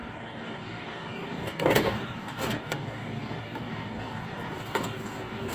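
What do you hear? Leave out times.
Hands handling loose wire and a cable tie close to the microphone: a few short rustles and clicks.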